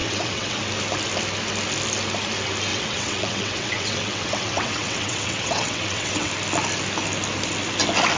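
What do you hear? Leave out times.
Badusha frying in oil on low heat, a faint steady sizzle, with scattered light clicks of a steel slotted spoon against the pan as the pieces are lifted out and drained.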